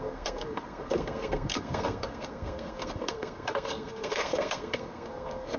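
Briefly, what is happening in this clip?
Scissors cutting through a thin plastic milk bottle: an irregular run of sharp snips and crackles of the plastic as feeding holes are cut out.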